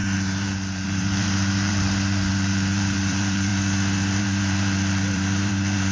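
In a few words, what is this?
aircraft engine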